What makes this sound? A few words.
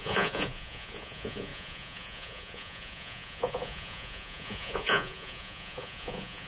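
frying meat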